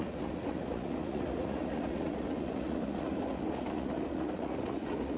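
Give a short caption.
Freight train cars, boxcars and tank cars, rolling past close by: steel wheels clicking over the rail joints under a steady rumble and rattle of the cars.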